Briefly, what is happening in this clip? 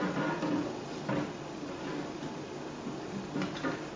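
A handful of light taps and clicks of metal tongs and hands on a clear plastic tarantula enclosure and catch cup.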